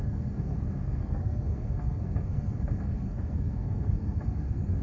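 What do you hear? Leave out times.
Container ship under way: a steady low rumble with a constant low hum running through it, unchanging throughout.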